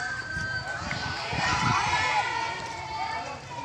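Indistinct chatter and calls of a group of teenage students, several voices overlapping with none clear enough to make out words.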